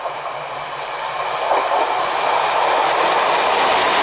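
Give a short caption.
Diesel multiple unit approaching and passing close by.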